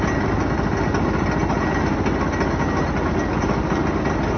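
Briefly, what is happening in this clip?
Motor-driven sugarcane juicer running steadily while cane stalks are fed through its crushing rollers, with a faint high whine over the engine noise.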